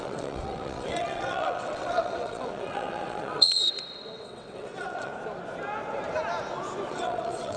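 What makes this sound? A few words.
whistle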